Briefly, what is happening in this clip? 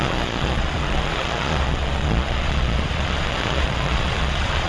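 Gitgit waterfall's very strong flow crashing down: a loud, steady roar of falling water, with wind rumbling on the microphone.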